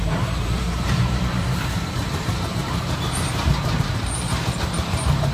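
Bagging-line machinery running steadily: belt conveyors carrying filled bags toward the palletizing robot, a continuous low drone with faint clicks and clatter over it.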